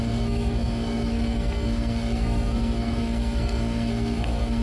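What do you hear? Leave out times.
Steady electrical hum with one constant tone and a low rumble beneath it, unchanging throughout.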